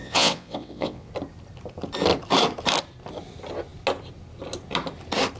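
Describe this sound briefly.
Cordless drill-driver fastening screws into a metal soundbar mounting bracket.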